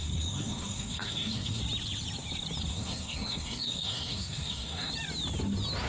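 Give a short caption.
Many small birds chirping and twittering without a break over a steady high insect drone.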